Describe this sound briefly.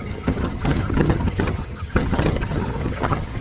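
2022 Specialized Stumpjumper Evo Pro mountain bike riding a rough dirt trail: a steady rush of tyre noise with rattling from the chain and frame and sharp knocks over bumps.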